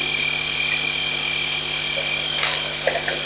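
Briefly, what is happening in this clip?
Night chorus of frogs and insects calling steadily around a waterhole, over a low steady hum.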